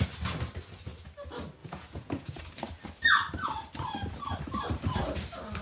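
Puppies play-fighting: scuffling and rustling, then, about halfway through, a quick run of high yelps and whines that each slide down in pitch, with a few more near the end.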